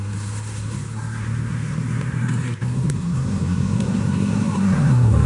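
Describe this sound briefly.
A motor vehicle engine running close by, a steady low drone that grows gradually louder.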